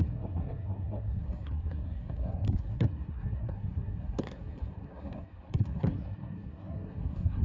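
Tennis racket striking tennis balls, and the balls thudding onto the turf and the goalkeeper. The sharp knocks come several times, some in pairs a fraction of a second apart.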